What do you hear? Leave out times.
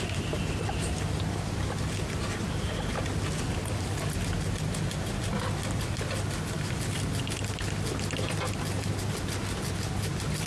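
Guinea pig chewing corn leaves: a rapid, continuous run of small crisp clicks.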